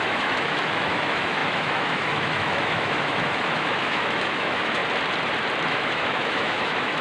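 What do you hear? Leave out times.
Heavy rain pouring steadily onto a paved road and the leaves beside it: a dense, even hiss that does not let up.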